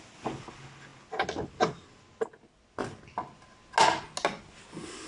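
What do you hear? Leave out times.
Wooden kamishibai paper-theatre stage being opened: its top panel lifted and its hinged wooden doors swung open, giving a string of scattered wooden knocks and clicks.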